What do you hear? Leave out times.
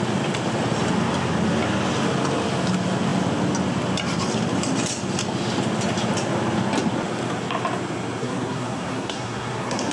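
Metal ladle and wire-mesh strainer stirring, scraping and clinking against a stockpot and china bowls while greens are blanched, over a steady hum and hiss.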